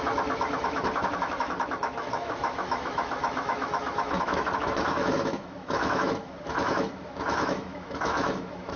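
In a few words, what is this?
truck engine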